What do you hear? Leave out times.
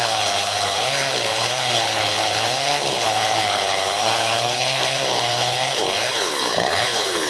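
Two-stroke chainsaw cutting the scarf (face notch) into a standing tree trunk, its engine pitch wavering up and down as the chain works through the wood under load.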